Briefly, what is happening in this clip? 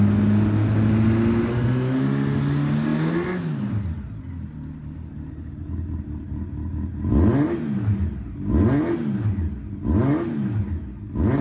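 Honda CB1300 Super Four inline-four engine running through a Moriwaki titanium full exhaust, idling and blipped on the throttle.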